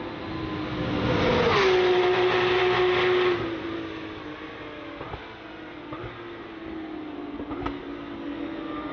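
Porsche 911 GT3 Cup (992) race car's flat-six engine at speed; its note is loudest about two seconds in, where it drops sharply in pitch as it goes past, then it carries on quieter and steadier.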